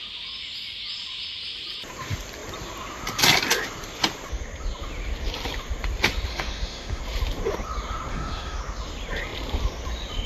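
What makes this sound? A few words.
rustling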